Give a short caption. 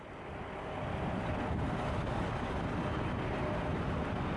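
Airbus A320neo airliner's jet engines on approach to land, a steady jet rumble with wind buffeting the microphone.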